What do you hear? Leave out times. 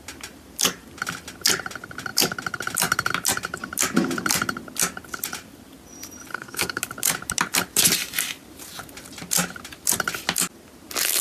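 Hands squeezing, stretching and pressing slime, from a thick clay-like slime to a fluffy slime, giving clusters of sharp crackles and pops with quiet gaps between them.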